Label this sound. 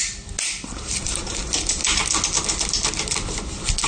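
torque wrench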